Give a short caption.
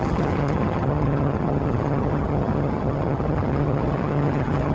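Strong storm wind buffeting the microphone, with heavy surf beneath it.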